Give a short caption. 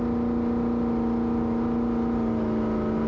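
Jet boat's GM LS V8 engine running steadily at speed.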